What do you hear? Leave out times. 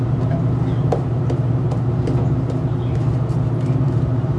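Shaving brush working lather over the face and neck: soft wet clicks and pops at irregular intervals, over a steady low hum.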